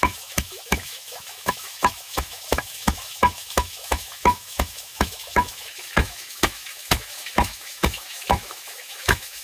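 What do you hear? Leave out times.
Knife chopping through a clump of plant roots on a wooden block.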